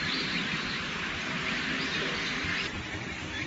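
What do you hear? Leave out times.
Outdoor summer ambience: a steady chorus of wild animals.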